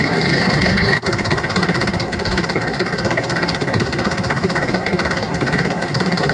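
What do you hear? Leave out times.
Ford Model A's rebuilt four-cylinder flathead engine running at a steady idle, heard at the tailpipe, firing evenly. Its exhaust manifold is thought to be leaking.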